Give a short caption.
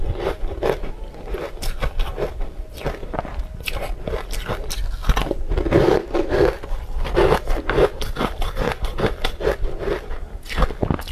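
Ice eating: teeth biting into and crunching a frozen block of sweet ice coated in green powder, a dense run of sharp cracks and crunchy chewing throughout.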